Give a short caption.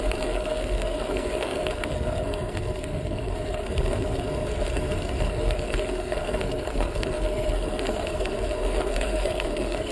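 Bicycle riding along a gravel path, heard from a camera mounted on the bike: steady rolling rumble of the tyres with a constant mid-pitched hum.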